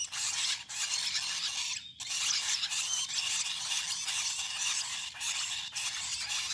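Parrot chicks giving harsh begging calls, many at once, with a short break about one and a half seconds in.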